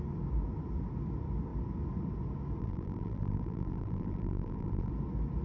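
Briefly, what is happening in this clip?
Steady low rumble inside a Boeing 737-800's passenger cabin with its engines running, with a faint steady hum above the rumble.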